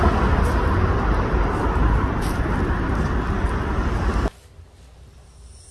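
Steady outdoor background rumble with hiss, the kind of noise traffic or wind on the microphone makes, which cuts off suddenly about four and a half seconds in, leaving only a quiet low hush.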